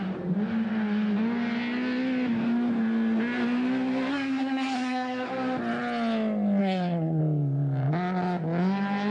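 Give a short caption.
Suzuki Swift GTI rally car's four-cylinder engine driven hard on a tarmac stage, the note climbing through the gears and falling away each time it lifts or brakes for a corner.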